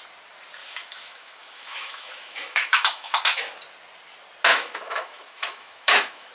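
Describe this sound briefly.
Small toiletry bottles and items being handled and set down on a dressing table.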